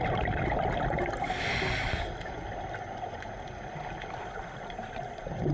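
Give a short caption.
Scuba diver breathing underwater through a regulator.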